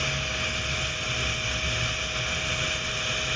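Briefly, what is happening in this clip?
TIG welding arc on 6-inch schedule 10 stainless steel pipe, burning continuously while filler rod is fed into the joint: a steady hiss with a constant tone running through it.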